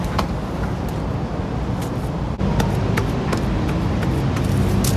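Light scattered clicks and taps of gloved hands working a wet sand-and-cement coat over a concrete sculpture, over a steady low background rumble.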